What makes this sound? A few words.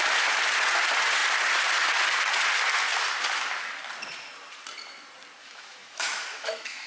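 crowd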